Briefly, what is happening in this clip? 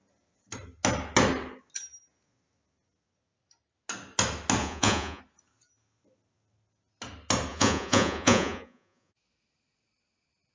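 Hammer blows on a chisel cutting into wood, in about eight runs of three to six quick, sharp strikes each, with short pauses between the runs.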